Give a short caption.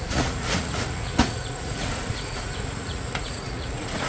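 Insects keep up a steady high-pitched drone.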